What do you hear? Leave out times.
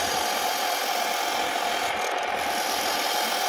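A homemade wood lathe spins a wooden mug blank while a hand-held turning tool cuts into it. The cutting makes a steady scraping hiss over the lathe's even hum, broken by brief pauses when the tool comes off the wood.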